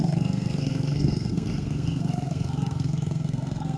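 A diesel truck engine idling steadily close by, a low pulsing hum, with faint voices in the background.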